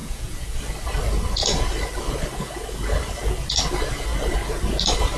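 Three computer mouse clicks, spaced one to two seconds apart, over a low steady background rumble.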